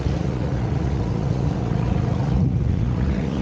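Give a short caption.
An engine drones steadily at an even pitch over a low rumble.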